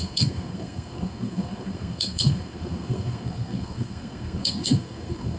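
Three pairs of quick, faint clicks, each pair a fraction of a second apart and the pairs about two and a half seconds apart, over near silence.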